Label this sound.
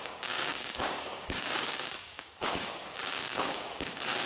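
fireworks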